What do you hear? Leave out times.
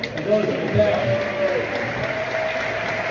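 A man speaking over a hall's sound system, with audience applause as an even hiss underneath.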